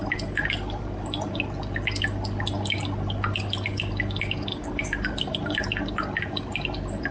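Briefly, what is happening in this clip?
Aquarium water dripping and bubbling in many quick, irregular plinks over a steady low hum.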